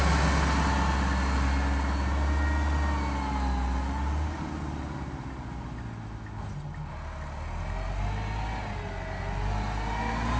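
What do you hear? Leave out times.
Massey Ferguson 385 tractor's four-cylinder diesel engine working under load as it pushes sand, its pitch rising and falling.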